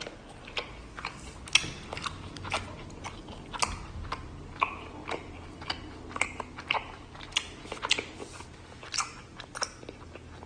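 Soft, irregular wet clicks and smacks of raw honeycomb being eaten: the waxy comb chewed and the honey-coated comb pulled at with sticky fingers.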